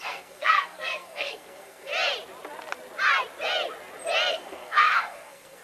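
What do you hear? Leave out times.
Young cheerleaders shouting a cheer together.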